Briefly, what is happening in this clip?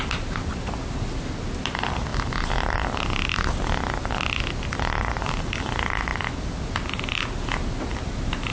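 Close-miked tapping and scratching on the textured base of a glass bottle.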